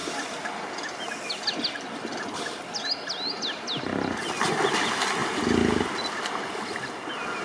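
A hippopotamus calls with a low, pulsing grunt about four seconds in, lasting some two seconds, the loudest sound here. Small birds chirp earlier, over a steady outdoor background.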